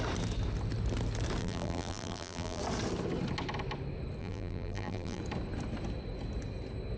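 RC4WD Trail Finder 2 scale crawler moving over rock and loose stones: scattered small clicks and crunches of tyres and pebbles over a steady outdoor hiss. A sharp click about three and a half seconds in, after which the sound turns duller and quieter.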